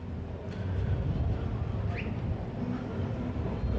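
Street traffic: the low, steady rumble of a motor vehicle running close by.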